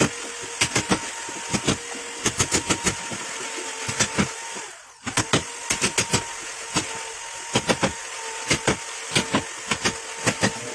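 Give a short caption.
Wood chisel being struck again and again to cut into a timber.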